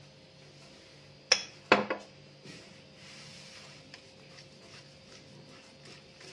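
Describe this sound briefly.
Kitchen items knocking on a hard countertop and glass bowl: a few light clicks.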